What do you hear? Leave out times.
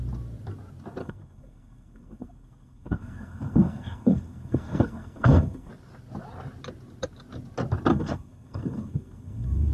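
A quiet stretch with scattered clicks and knocks.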